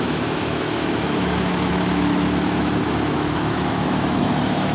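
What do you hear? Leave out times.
Tractor engine running steadily while it drives a threshing machine.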